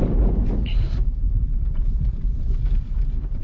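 Car driving, heard from inside the cabin: a steady low rumble of engine and road noise.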